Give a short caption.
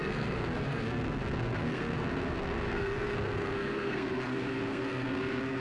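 Syma X5C quadcopter's four small electric motors and propellers whining loudly, recorded right beside them on the drone's own camera, the pitch wavering as the throttle is worked.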